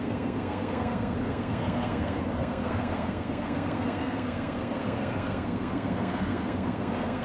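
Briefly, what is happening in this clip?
Norfolk Southern freight locomotives approach with a low rumble that grows louder.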